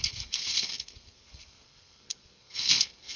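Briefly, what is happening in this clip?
Hands handling a toy brick set's packaging: crinkling and rustling of plastic and a paper instruction sheet in irregular bursts, with sharp clicks of small plastic bricks and the plastic capsule. Low rumbles of handling come and go.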